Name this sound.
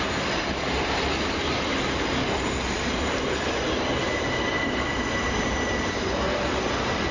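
train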